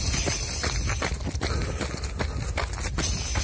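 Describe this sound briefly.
A runner's steady footfalls and his paced breathing, drawn in through the nose and let out through the mouth in a counted rhythm, over a low rumble.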